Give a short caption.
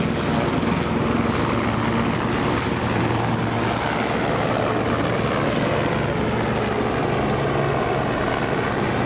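Helicopter turbine and rotor noise from a Eurocopter Écureuil flying low overhead, its high turbine whine dropping in pitch as it passes.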